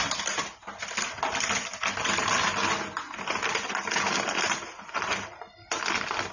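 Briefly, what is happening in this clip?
A wooden spatula stirring and tossing creamy fusilli in a frying pan: a dense clatter of small clicks and scrapes in several spells.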